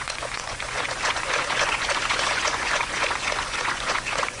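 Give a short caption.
Large crowd applauding.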